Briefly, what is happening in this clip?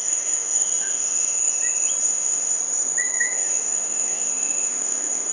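Night chorus: a steady high-pitched insect trill, with short rising chirps of small tree frogs scattered through it.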